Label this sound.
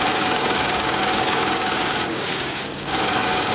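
sewing machine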